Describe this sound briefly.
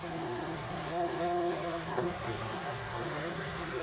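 Engine of a JCB earthmover running steadily, its pitch wavering up and down slightly as it works. The sound changes abruptly a few times.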